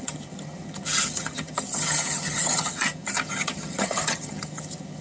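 A paper CD booklet being slid out of an open plastic jewel case: soft paper rustling and scattered plastic clicks, the sharpest click about three seconds in and a few more about a second later.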